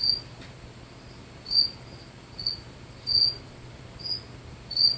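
A cricket chirping faintly: short, high chirps, about seven of them, at uneven gaps of half a second to a second and a half.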